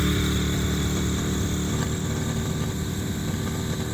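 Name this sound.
car engine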